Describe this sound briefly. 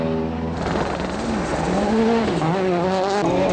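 Citroën DS3 WRC rally car's 1.6-litre turbocharged four-cylinder engine.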